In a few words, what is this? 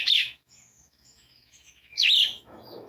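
starling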